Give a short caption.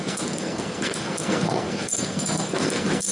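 Boston terrier pawing and scratching at a fabric cushion in irregular bursts, nesting to make its bed before lying down.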